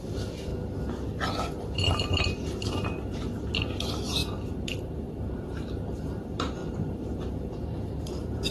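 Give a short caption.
Salad being tipped from a metal mixing bowl onto a china plate: faint scattered clinks, scrapes and soft knocks of metal on crockery.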